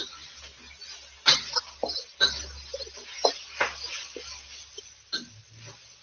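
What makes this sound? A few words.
wok spatula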